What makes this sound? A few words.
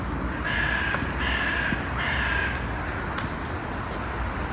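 crow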